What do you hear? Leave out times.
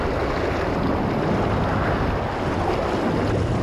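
Rushing whitewater of a class II river channel around a kayak, mixed with wind buffeting the action camera's microphone. The sound is a steady low rumble.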